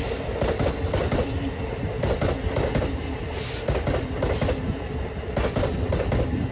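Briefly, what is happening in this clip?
Amtrak Acela Express trainset passing at speed: a steady rumble with quick groups of sharp clacks as the wheels cross the track joints.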